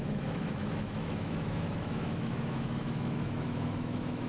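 Diesel engine of an intercity coach bus running at speed, heard from inside the cabin over steady road noise. Its note steps up slightly about halfway through.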